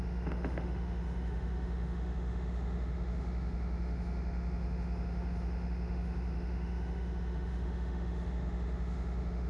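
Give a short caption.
Heavy diesel locomotive engine running at a steady, unchanging note.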